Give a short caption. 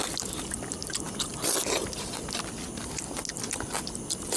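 Two people eating crab curry and rice by hand, with close chewing and biting sounds.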